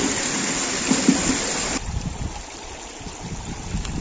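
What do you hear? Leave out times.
Running water with a bright, steady rush at a fish pond.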